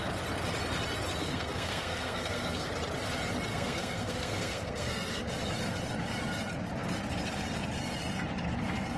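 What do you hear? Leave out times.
Diesel locomotive running with its train, its engine sounding steadily throughout.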